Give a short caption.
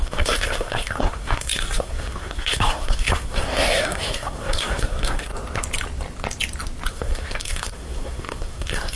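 Close-miked ASMR eating: chewing and biting mouthfuls of chicken biryani and curry-coated chicken eaten by hand, with many short mouth clicks throughout.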